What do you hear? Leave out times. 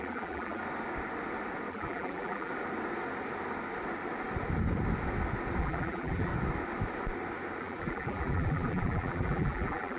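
Steady machine whir like an electric fan running.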